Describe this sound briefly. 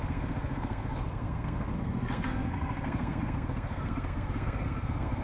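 Royal Enfield single-cylinder motorcycle engine running steadily at low revs while the bike rolls slowly or stands.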